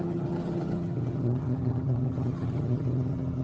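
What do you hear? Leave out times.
Snowmobile engine running steadily at low cruising speed, close up, its pitch dipping briefly a few times as the throttle eases and picks up again.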